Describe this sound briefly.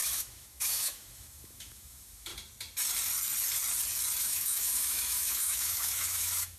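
Aerosol can of foaming air-conditioner coil cleaner spraying onto the cooling fins in long hissing bursts.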